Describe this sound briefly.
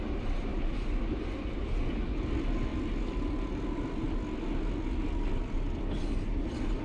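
Steady rumble of a moving vehicle.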